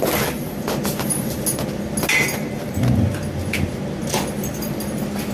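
Lycan Shepherd puppies gnawing on raw deer leg bones: scattered clicks and scrapes of teeth on bone, with one sharper click a little over two seconds in.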